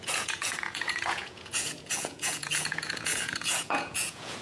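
Rust-Oleum aerosol spray-paint can being shaken, its mixing ball rattling in quick, irregular clicks, with one sharper click about three and a half seconds in.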